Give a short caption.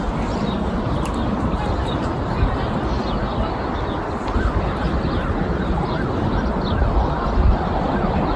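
Distant town and countryside ambience heard from high above.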